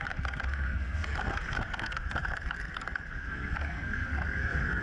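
Vekoma suspended looping roller coaster running at speed, heard from the front seat: wind buffeting the microphone with a heavy low rumble, and the train's wheels on the steel track giving a steady high whine and frequent rattling clicks.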